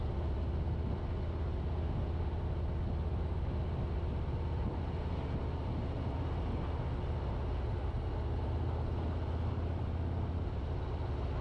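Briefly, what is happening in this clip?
Harley-Davidson Road King's V-twin engine running under way on the road: a steady low rumble.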